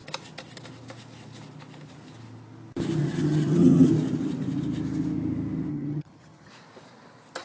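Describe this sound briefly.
Scattered light clicks and taps as nuts are threaded by hand onto the mounting points of a BMW's plastic engine cover.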